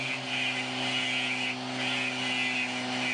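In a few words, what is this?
rotary tool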